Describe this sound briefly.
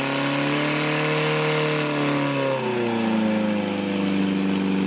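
Portable fire pump's petrol engine running at high revs under load, driving water through the attack hoses.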